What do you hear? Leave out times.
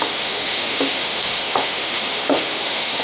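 Chopped onion, tomato, ginger and garlic sizzling steadily in mustard oil in a nonstick kadhai, stirred with a spatula that scrapes and taps the pan at irregular intervals.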